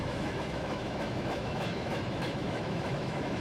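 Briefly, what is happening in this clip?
Freight train of boxcars, tank cars and hopper wagons rolling past at speed: loud wheel clatter over the rail joints, with a steady high ring over the rumble.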